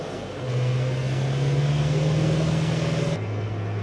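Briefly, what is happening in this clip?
Amphibious assault vehicle's diesel engine droning steadily as it swims, with water rushing along the hull.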